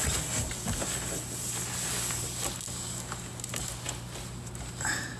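Light knocks and rubbing from handling the rear window glass and its rubber seal as they are worked into a Toyota Land Cruiser 80 series tailgate, with a short squeak near the end, over a steady low hum.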